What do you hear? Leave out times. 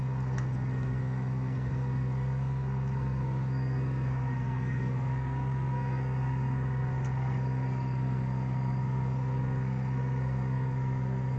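Log truck's engine running steadily while its knuckleboom loader lifts and stacks big logs.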